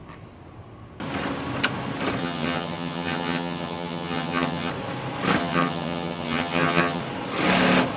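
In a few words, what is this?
sewing machine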